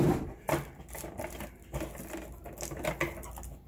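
Cardboard packaging being handled and pushed aside, with a loud knock and rustle at the start, then scattered light clicks and rustles as the plastic-wrapped RC truck is handled.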